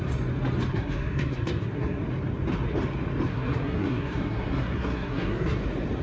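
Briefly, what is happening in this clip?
Class 101 diesel multiple unit running, heard from inside the carriage.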